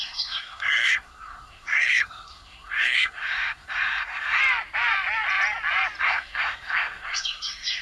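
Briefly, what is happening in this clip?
A dense chorus of rapid, repeated animal calls from a spring reed bed.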